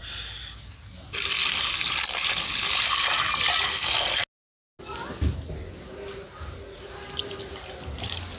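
Tap water pouring into a plastic bucket of onions and chives, starting about a second in and cutting off suddenly about three seconds later; then quieter splashing and sloshing as a hand washes the onions in the water.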